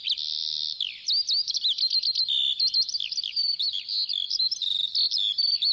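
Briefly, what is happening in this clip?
Eurasian skylark singing: a long, unbroken stream of rapid high chirps, trills and whistles.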